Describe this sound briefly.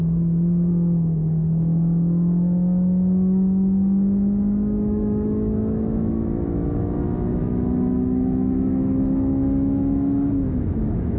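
Honda S2000's stroked F20C four-cylinder engine heard from inside the cabin over road noise.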